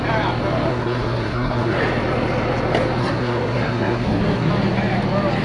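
Tow truck engine idling: a steady low hum, with faint voices in the background.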